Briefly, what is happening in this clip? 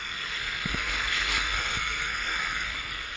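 Steady scraping hiss of edges sliding over packed snow on a downhill run, with wind rumbling on the microphone.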